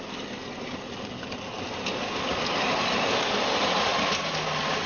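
Hornby K1 OO-gauge model train running on the track: motor hum and wheels rolling over the rails with small ticks. It swells as the train passes, loudest about three to four seconds in, and eases off a little near the end.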